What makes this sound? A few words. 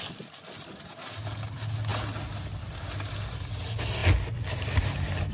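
vehicle engine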